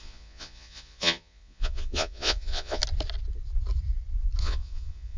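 Footsteps on dry dirt and the light clicks and scrapes of empty cans being handled and set down on a dead wooden stump. A low rumble of wind on the microphone comes in about two seconds in.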